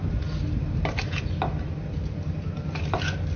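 A spoon clinking and scraping against a glazed clay bowl as chopped raw mango and carrot pieces are tossed with coarse pickle spices: about half a dozen short knocks spread over the few seconds, over a steady low hum.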